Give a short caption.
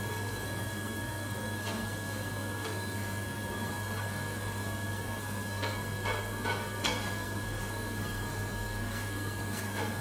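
Commercial kitchen ambience.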